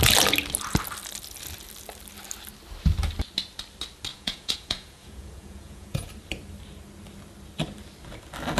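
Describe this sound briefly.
A quick run of close-up kitchen preparation sounds.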